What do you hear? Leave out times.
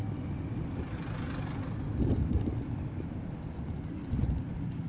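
City street traffic heard from a moving bicycle: a steady low rumble of vehicle engines.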